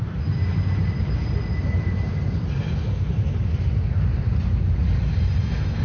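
Double-stack intermodal container train passing close by, with a steady heavy rumble of wheels on rail. A thin high wheel squeal sounds over it for a couple of seconds near the start.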